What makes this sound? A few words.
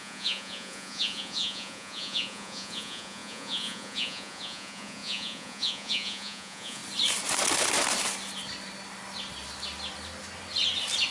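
chicken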